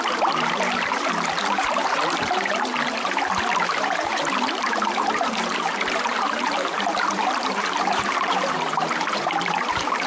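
Steady running water, a continuous trickling stream with many small splashes throughout.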